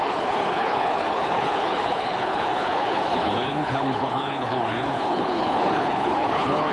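Stadium crowd at a football game making a steady, loud roar of many voices, with single voices standing out from about halfway on.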